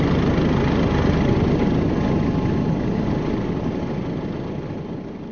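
Steady drone of a light aircraft's engine, which fades out over the last couple of seconds.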